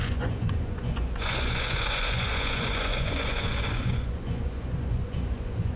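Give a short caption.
A person snorting lines of cocaine up the nose.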